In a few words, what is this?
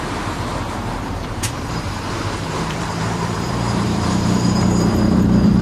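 outboard motor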